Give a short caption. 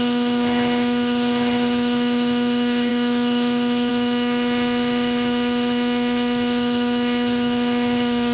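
A steady, unchanging hum: one pitched tone with evenly spaced overtones, holding the same pitch and level throughout.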